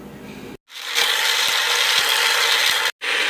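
Whole spices rustling softly into a plastic grinder jar, then an electric spice grinder running steadily as it grinds them to a fine masala powder; the grinding cuts out abruptly once about three seconds in and starts again.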